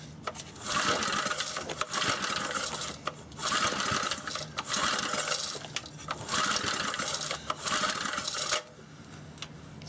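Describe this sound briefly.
Briggs & Stratton 2 hp 60102 single-cylinder four-stroke engine being pull-started again and again.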